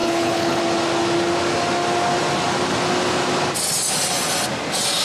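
Compressed-air blow nozzle blowing dust out of a removed railcar brake-pipe fitting: loud hissing blasts that start about three and a half seconds in and come as three bursts with short breaks. Before that there is a steady low hum, with rag rubbing on the fitting.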